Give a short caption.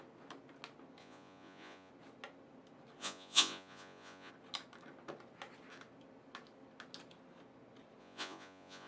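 Small knife cutting and scraping at the seal stickers on a cardboard box, with scattered faint clicks and taps of fingers and blade on the box.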